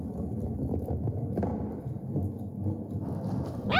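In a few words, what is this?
rumble and scream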